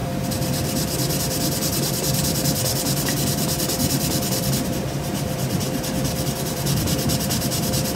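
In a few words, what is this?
marker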